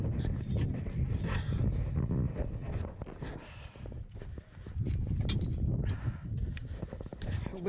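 Irregular footsteps crunching over burnt brush and ash, with wind rumbling on the microphone.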